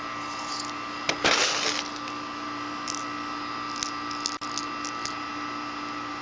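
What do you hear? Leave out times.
Handling noise from an airsoft pistol's CO2 magazine held close to the microphone.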